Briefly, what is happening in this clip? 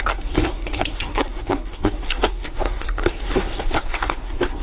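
Close-miked chewing and biting of seafood: a continuous run of wet, crisp crunching clicks.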